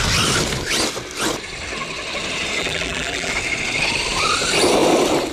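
Axial Ryft RBX10 RC rock bouncer driving off-road, its Castle Copperhead 10 brushless motor whining in bursts of throttle. The loudest burst, with a rising pitch, comes about four and a half seconds in.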